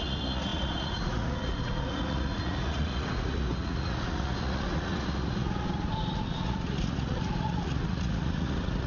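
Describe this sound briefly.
Street traffic noise: a steady wash of car and motorcycle engines and tyres.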